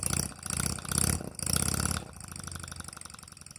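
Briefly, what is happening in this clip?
Small model wobbler (oscillating-cylinder) engine running on compressed air, giving a rapid train of exhaust puffs with air hiss.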